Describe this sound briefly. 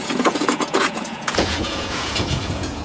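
Irregular light clicks, taps and small metallic clinks of circular saw blades and wooden rack parts being handled and set side by side.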